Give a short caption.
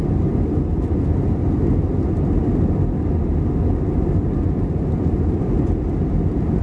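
Airbus A321 jet engines and airframe heard from inside the cabin over the wing: a loud, steady low rumble.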